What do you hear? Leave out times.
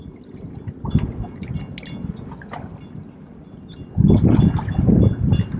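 Water lapping and sloshing against shoreline rocks, with scattered faint ticks.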